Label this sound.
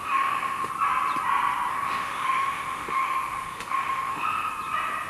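dog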